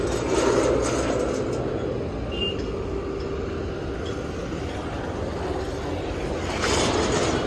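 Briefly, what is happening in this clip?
Road traffic: motorcycles and scooters passing, with a steady engine drone underneath.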